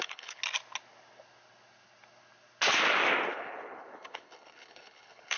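A single shot from an 8mm Mauser (7.92×57) bolt-action rifle about two and a half seconds in, with a long echo fading over about a second and a half. A few small clicks come from handling the rifle before the shot and again near the end.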